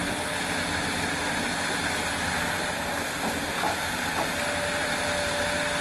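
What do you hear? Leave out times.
Large Hitachi hydraulic excavator's diesel engine running steadily under digging load, with a few short knocks.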